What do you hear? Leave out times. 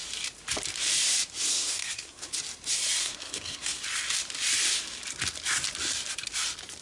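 Palms rubbing over a sheet of damp paper laid on a cardboard collagraph plate, an irregular run of rustling, swishing strokes: hand-burnishing the paper down onto the plate to pull a print.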